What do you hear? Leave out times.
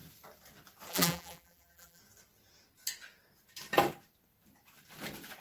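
Split pieces of resinous pine kindling (lighter, or fatwood) knocking and clattering as they are laid by hand into the firebox of a small wood-burning stove, with light rustling in between. The knocks come irregularly with short pauses, a few sharper clicks standing out.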